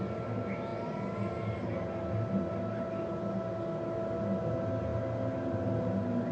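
Leadshine closed-loop NEMA 23 stepper motors driving the PM25MV mill's ballscrews at 100 inches per minute, a steady whine of several tones that shifts in pitch about one and a half seconds in as the axes change speed.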